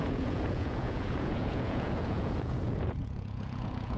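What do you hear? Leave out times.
Motorcycle riding with wind rushing over the helmet-mounted microphone and the engine running underneath.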